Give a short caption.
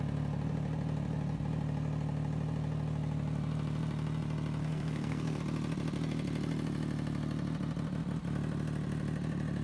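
2020 Yamaha MT-09's 847 cc three-cylinder engine, through an aftermarket titanium exhaust, started on the button: it catches at once and settles into a steady idle.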